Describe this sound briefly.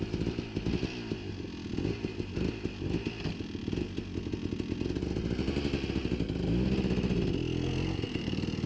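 Honda TRX250R quad's two-stroke engine being revved up and down over and over.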